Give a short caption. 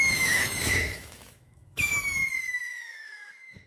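Whistling 'pháo chuột' (mouse rocket) firecrackers shooting along a stretched steel wire.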